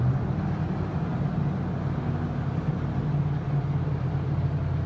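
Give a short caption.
Straight-piped six-cylinder exhaust of a Chevrolet 1500 pickup, heard through open windows and echoing off tunnel walls as the truck drives under load.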